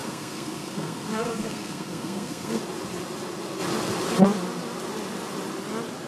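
Honeybees of a healthy, growing colony buzzing at a busy hive entrance: a steady hum that swells now and then as single bees fly close past. About four seconds in, one short, loud bump close to the microphone stands out above the buzzing.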